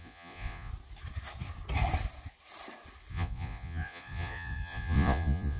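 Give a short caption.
A trowel scraping and chopping through wet cement mortar in a metal wheelbarrow, in repeated knocks and scrapes.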